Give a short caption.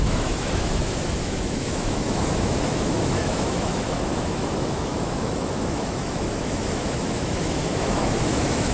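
Rough sea surf breaking on a sandy beach.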